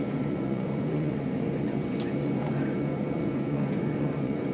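Steady cabin hum inside an Airbus A320-232 taxiing, its IAE V2500 engines at low thrust, with a few faint clicks.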